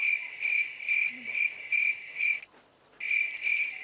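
Cricket chirping: a loud, high, even chirp about twice a second, stopping for about half a second past the middle and then starting again.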